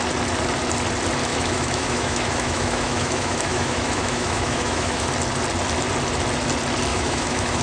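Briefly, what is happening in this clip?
Picadillo sauce simmering in a pot, bubbling and popping with many small steady pops as the liquid cooks down, over a steady low hum.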